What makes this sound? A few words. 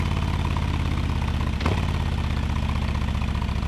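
motorcycle engine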